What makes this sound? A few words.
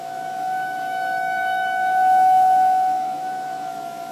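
tornado siren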